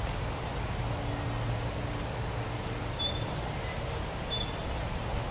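Steady low outdoor rumble with faint rustling of potato plants being pulled and handled. Two short high chirps come about a second apart midway through.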